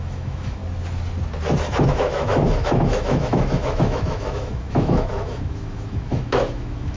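Charcoal pastel stick rubbing on canvas in a quick run of short strokes starting about one and a half seconds in, with one more stroke near the end. A steady low hum runs underneath.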